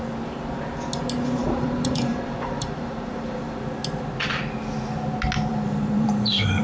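Scattered clicks of a computer mouse and keyboard keys, about ten in all, including a quick pair about five and a half seconds in, over a faint steady low hum.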